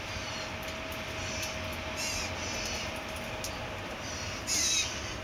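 Blue jay fledglings calling: a string of short, high calls about once or twice a second, with the loudest call about five seconds in, over a steady faint hum.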